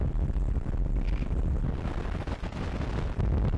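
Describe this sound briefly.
Wind buffeting a bare TASCAM TM-ST1 stereo microphone held out of a car window at about 50 mph with no windscreen.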